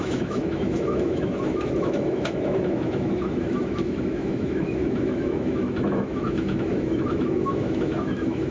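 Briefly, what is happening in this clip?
Steady rumble of a passenger train running at speed, heard inside the carriage, with faint scattered clicks and creaks.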